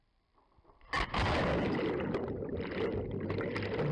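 A loud splash about a second in, then churning, crackling water noise right on the microphone, overloading it.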